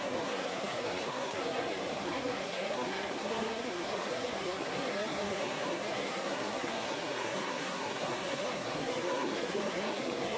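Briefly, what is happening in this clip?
Steady, loud cockpit noise of an ATR-72-500 turboprop rolling out on the runway after touchdown: engine and propeller noise mixed with rushing air and runway rumble, with a few faint steady engine tones underneath.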